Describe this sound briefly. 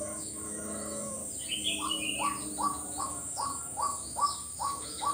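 Frogs calling.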